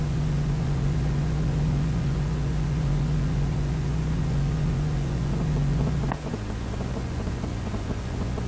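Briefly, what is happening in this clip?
Steady mains hum and hiss on the recording, made of several fixed low tones.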